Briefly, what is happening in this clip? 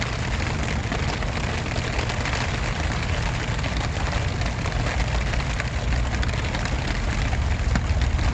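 Steady rain falling, a dense patter of drops.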